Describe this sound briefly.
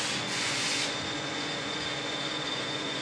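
CNC turning lathe (Hardinge T42 with servo turret) running a cut on a chucked metal part: steady spindle and machine hum with a thin high whine.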